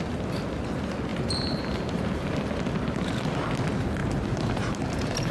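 A group of volleyball players' sneakers running and skipping on an indoor sports court: a steady, dense clatter of many footfalls, with a brief high squeak about one and a half seconds in.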